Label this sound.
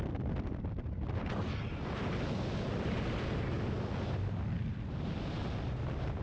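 wind noise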